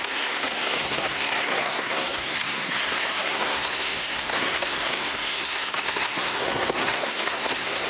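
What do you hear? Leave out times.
Sled sliding fast down a snow run.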